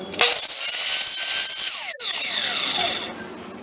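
Miter saw cutting a wooden piece, its whine falling in pitch as the blade slows, stopping about three seconds in.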